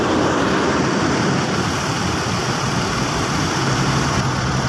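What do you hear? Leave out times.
Diesel buses running in the yard, a steady engine noise.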